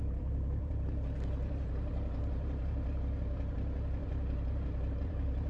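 Steady low drone of an engine running on board a fishing boat.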